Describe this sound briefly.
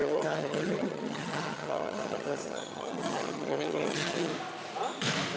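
Basketballs bouncing on a gym floor during warm-up: many irregular, overlapping knocks throughout, with people talking in the background.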